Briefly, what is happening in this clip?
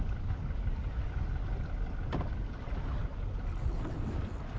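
Steady low rumble of wind on the microphone aboard a fishing boat at sea, with water and boat noise underneath.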